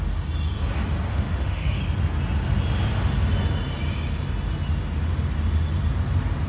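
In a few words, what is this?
rumble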